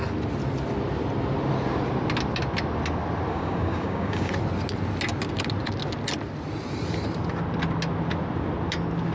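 Scattered light metallic clinks from metal objects being handled, over a steady background hum and hiss.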